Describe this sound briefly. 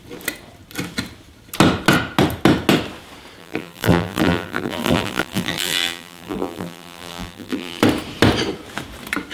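Wood carving of a hat block: a gouge cuts into the wood in quick irregular sharp strikes and scrapes.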